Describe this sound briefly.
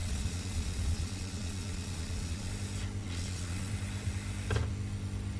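Hot-air rework gun blowing steadily, a hiss of air over a low fan-motor hum, heating the circuit board so the chips can be desoldered and replaced.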